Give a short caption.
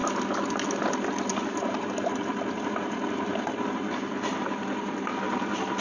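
Tabletop wet grinder running, its stone rollers turning in the steel drum and churning soaked rice and dal into idli batter: a steady motor hum with wet churning and scattered light clicks.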